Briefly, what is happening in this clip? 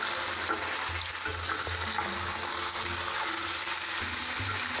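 Gurnard fillets sizzling in hot butter in a stainless steel frying pan, with scattered clicks and scrapes of a metal slotted spatula against the pan as they are turned.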